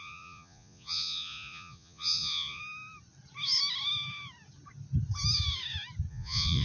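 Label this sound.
cat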